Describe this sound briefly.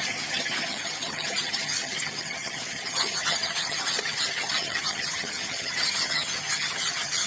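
Water running and splashing on a wet concrete floor as an elephant's foot is washed, with louder spells of spattering now and then.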